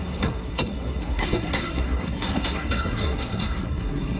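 Historic tram running with a steady low rumble. From about one and a half seconds in to about four seconds comes a quick series of ringing metallic strikes, several a second.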